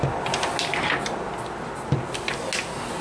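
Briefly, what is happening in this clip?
Rubber brayer being rolled back and forth through green printing ink, spreading it smooth and thin on the roller: a steady soft hiss with many scattered sharp clicks and taps.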